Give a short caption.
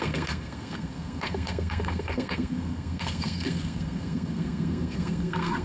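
Cat-teaser stick scraping and tapping against a cardboard play box as it is worked in and out of the box's holes.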